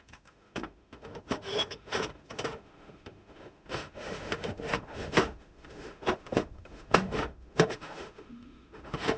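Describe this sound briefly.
Irregular rubbing, scraping and light knocks of objects being handled close by.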